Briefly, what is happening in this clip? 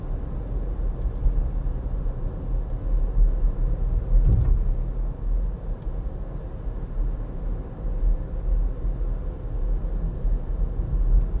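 Cabin noise of a 2012 Volkswagen up! on the move, heard from inside: its 1.0-litre three-cylinder engine running under light load with a steady low road and tyre rumble.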